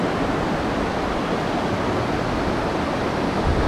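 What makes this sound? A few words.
stream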